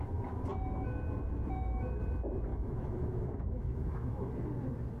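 Keio 8000 series electric train running, heard from inside the car: a steady rumble of wheels on rails. Over it, the whine of its Hitachi GTO-VVVF inverter steps up and down in pitch for a couple of seconds, then stops.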